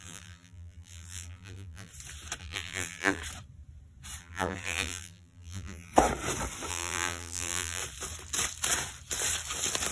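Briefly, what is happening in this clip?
Hands handling packaging: plastic sleeves, bubble wrap and paper cards crinkle and rustle in irregular bursts with short pauses.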